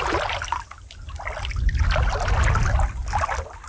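Water splashing and trickling in irregular bursts over a low rumble, quieter for a moment about a second in.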